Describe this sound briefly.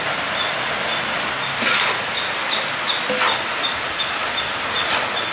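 Steady hiss of a large pan of squid, prawn and scrambled egg sizzling, broken by a few short scrapes or knocks of a ladle.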